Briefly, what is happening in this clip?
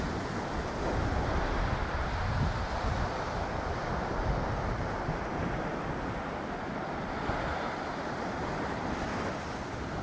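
Ocean surf washing in, with wind buffeting the microphone: a steady rushing that swells and eases.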